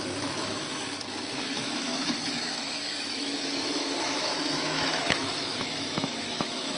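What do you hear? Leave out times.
Model tram motor bogie unit running along the track: its small ex-Tenshodo twin-shaft motor with flywheel and worm-and-pinion gearing whirring steadily.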